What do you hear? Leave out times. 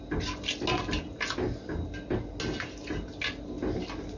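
Thin spiced broth sloshing and dripping in a steel pressure-cooker pot as a piece of beef goes in and a spoon stirs it, with irregular light clicks and splashes throughout.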